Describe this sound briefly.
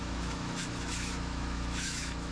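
Pressure washers running: a steady low drone, with the hiss of the spray jet rising and falling in several bursts as it blasts marine growth off a boat hull.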